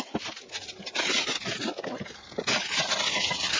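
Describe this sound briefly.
Handling noise: scraping and rustling with many small clicks, as of a cardboard box being opened and its contents moved about.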